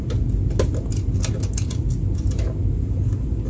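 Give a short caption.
Small scattered clicks and scrapes of a screwdriver and wire being worked into the coil terminal screw of a contactor, over a low steady hum.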